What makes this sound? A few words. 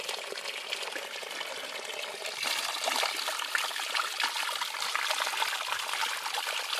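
spring water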